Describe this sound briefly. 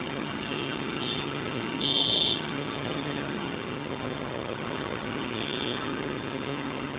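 Riding a motorbike through city traffic: steady road and wind noise with the engine note drifting up and down as it speeds up and slows. A few brief high-pitched sounds cut through.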